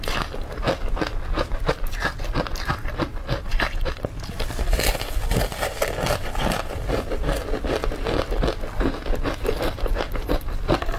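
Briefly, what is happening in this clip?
Powdery ice coated in matcha powder being bitten and chewed: a dense, unbroken run of crisp crunches and crackles.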